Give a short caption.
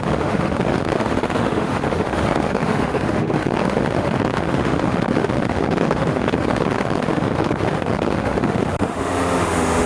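Powered parachute's engine and propeller running steadily in flight.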